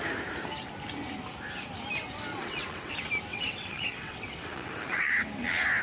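Birds chirping and calling over outdoor background noise, with two loud calls close together near the end.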